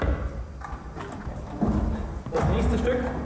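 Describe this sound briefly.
Indistinct talking with a few low thumps.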